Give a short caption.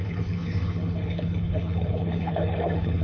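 Underwater footage's soundtrack played through a tablet's speaker: a steady low hum.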